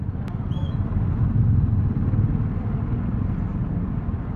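Motorcycle engine running steadily at low speed, heard from the rider's seat as a low rumble. A sharp click about half a second in and a brief high chirp just after.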